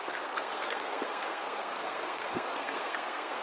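Steady outdoor ambience on an open riverside pebble bar: a soft, even hiss with a few faint, scattered clicks.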